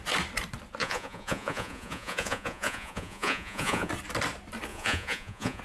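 Cardboard packaging box being opened by hand: an irregular run of short taps, scrapes and clicks as the cardboard flaps and inner box are pulled out.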